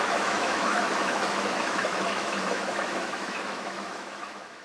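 Steady rush of a trickling stream in a night field recording, fading out about four and a half seconds in.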